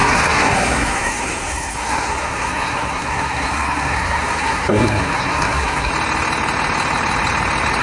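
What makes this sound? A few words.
dump truck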